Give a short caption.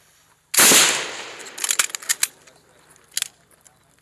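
Belt-fed machine guns firing short bursts on a firing range.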